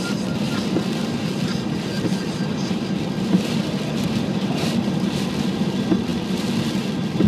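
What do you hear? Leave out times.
Steady cabin noise of a car driving on a rain-soaked road in heavy rain: tyre spray and road noise with wind buffeting outside, broken by a few brief knocks.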